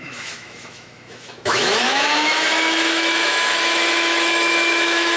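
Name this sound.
shop vacuum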